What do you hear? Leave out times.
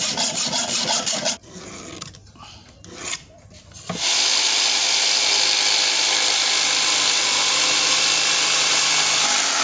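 A hand hacksaw cuts a threaded metal rod in quick strokes.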